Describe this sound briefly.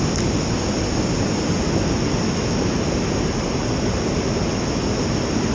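Steady rush of river water running over rapids, close to the microphone.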